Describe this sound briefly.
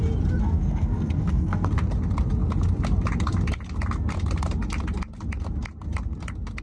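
Inside the cabin of a Boeing 737 on its landing rollout: the heavy rumble of the engines and of the wheels on the runway, easing off in steps as the aircraft slows.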